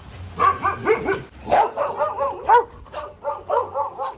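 A young indie dog giving a rapid run of short, high calls that rise and fall, yips mixed with whines, starting about half a second in.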